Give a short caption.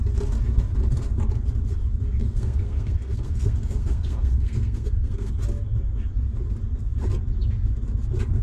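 Newborn puppies suckling and shifting against their nursing mother dog: faint small clicks and a few short high squeaks over a steady low rumble.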